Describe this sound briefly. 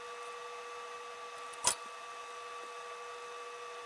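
Small hand tools being picked up and set down on a workbench.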